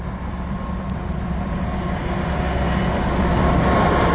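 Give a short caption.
Freight train hauled by a 2TE116 diesel locomotive approaching and passing close by.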